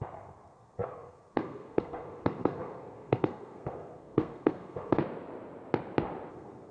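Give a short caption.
Star mine fireworks.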